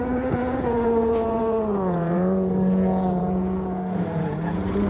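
Rally car engine held at steady high revs while spinning donuts, with a slight dip in pitch about two seconds in.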